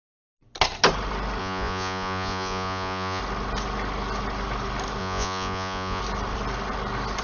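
Steady mechanical running noise with a low hum, starting with two loud clunks about half a second in and ending with another clunk near the end.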